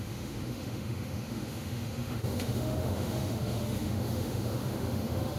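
Steady low rumble of a restaurant's exhaust hood ventilation. The drone changes abruptly and gets a little louder about two seconds in.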